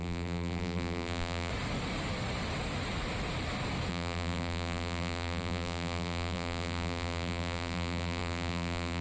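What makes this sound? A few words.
dam spillway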